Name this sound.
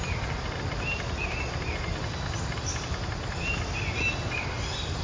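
bird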